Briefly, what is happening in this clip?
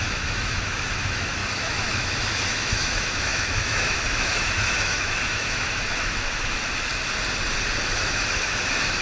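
Whitewater river rapids: a steady rush of churning water around an inflatable raft, with a low rumble underneath.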